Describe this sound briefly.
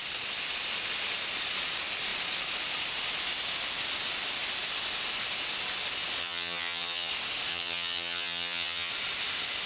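Ultrasonic bath running: a steady, fairly high hiss of water under cavitation in the tank, with liquid circulating through hoses.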